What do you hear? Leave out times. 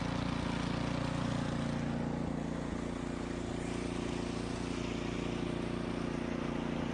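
Gas-engined tracked two-stage snowblower running steadily at working speed.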